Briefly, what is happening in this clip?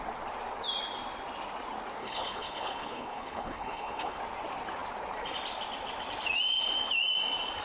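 Outdoor ambience of birds chirping and calling in many short high notes, over a steady background hiss.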